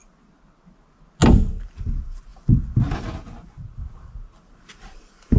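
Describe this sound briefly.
Framing lumber knocking and thudding on a wooden plank floor as 2x4 studs are set in place, with sharp hammer strikes nailing them.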